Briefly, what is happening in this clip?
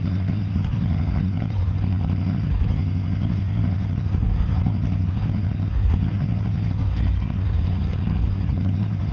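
Can-Am's engine idling steadily.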